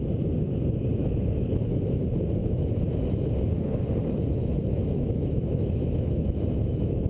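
Steady wind noise buffeting a GoPro action camera's microphone on a bicycle descending fast, with the hum of the tyres on asphalt mixed in.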